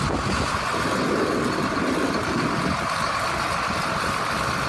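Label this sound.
tractor engine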